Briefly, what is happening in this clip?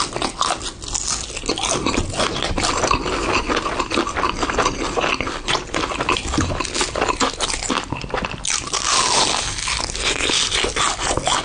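Close-miked crunching, biting and chewing of crispy fried chicken and fried cheese balls, a dense run of crisp crackles with a few louder bites.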